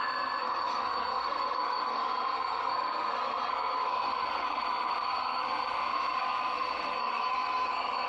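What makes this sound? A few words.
model train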